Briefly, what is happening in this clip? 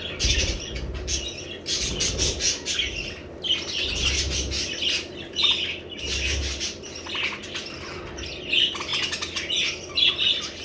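Several budgerigars chattering, a dense, continuous run of quick warbling chirps.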